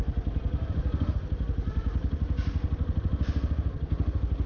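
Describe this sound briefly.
Motorcycle engine running at low revs as the bike rolls slowly, its exhaust giving a rapid, even pulsing beat.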